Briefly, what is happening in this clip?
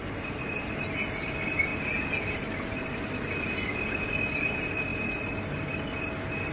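Soap production line machinery running steadily: a constant hum and hiss with a faint, steady high-pitched whine over it.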